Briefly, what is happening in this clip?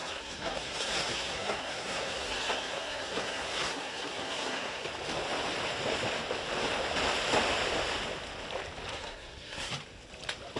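African bush elephants splashing and wading in a waterhole.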